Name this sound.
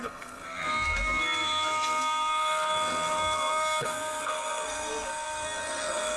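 buzzing tone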